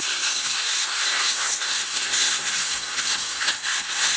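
Compressed air blasting from a handheld air blow gun into the engine's spark plug wells: a loud, steady hiss, blowing out debris before the spark plugs are removed.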